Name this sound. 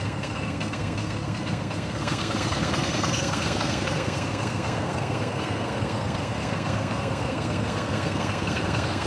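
diesel locomotive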